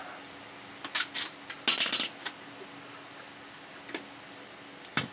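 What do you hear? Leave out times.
Sharp metal clinks and clanks from under the car as a loosened starter motor and hand tools are worked against the engine and body.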